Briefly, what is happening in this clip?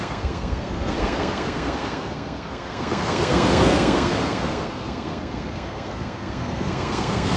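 Adriatic sea waves washing onto the shore.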